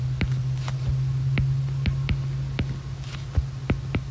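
Stylus tip tapping on a tablet's glass screen while handwriting, about eight light, sharp clicks at irregular intervals, over a steady low hum.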